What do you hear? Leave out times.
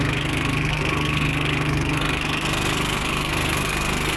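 A small boat's engine running steadily under way, a low droning hum over the constant rush of water and wind.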